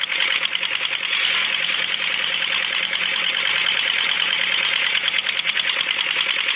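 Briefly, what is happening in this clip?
Small electric motor running steadily, with a fast, even buzzing rattle.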